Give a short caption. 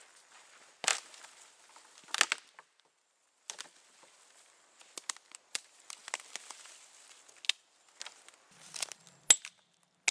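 A bird gives short, high falling calls over woodland quiet.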